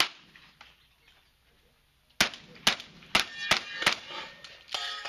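Six close gunshots. One comes just after the start, then after a two-second pause a quick string of five about half a second apart, with a ringing tone lingering after the last of them.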